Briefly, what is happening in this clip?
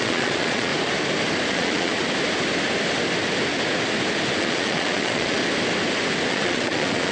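Debris flow of rock, mud and water coming down a scree slope: a steady, unbroken rushing noise with no let-up.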